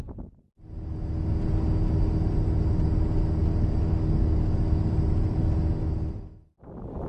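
Steady engine and road rumble of a moving vehicle, with a faint constant high whine above it. It fades in about half a second in and fades out near the end.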